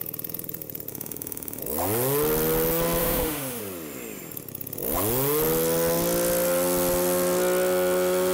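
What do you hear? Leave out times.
Echo (Kioritz) two-stroke brush cutter engine idling.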